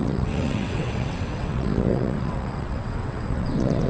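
A person taking one slow, deep breath in and out through the mouth: a soft airy hiss early on, then a softer breathy exhale. A steady faint high tone and a low background rumble run underneath.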